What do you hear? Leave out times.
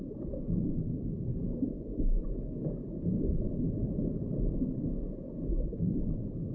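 Muffled low underwater rumble and gurgle picked up by an underwater camera's microphone beneath lake ice, rising and falling unevenly with several dull bumps.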